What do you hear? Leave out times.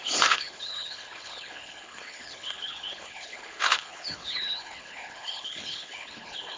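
African wild dogs (painted dogs) giving many short, high, bird-like twittering chirps while feeding together on a carcass, with a few sharp snaps.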